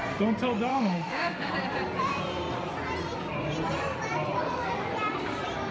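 Chatter of many voices in a busy, echoing dining room, with a young child's voice rising and falling about half a second in.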